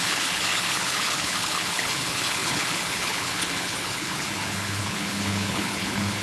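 Raw minced mutton sizzling in hot oil in a non-stick kadai: a steady frying hiss. A low steady hum sits underneath and grows stronger about four and a half seconds in.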